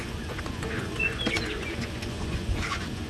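Low rumble of wind on the microphone, with a few short, faint bird chirps about a second and a half to one and a half seconds in and scattered light knocks.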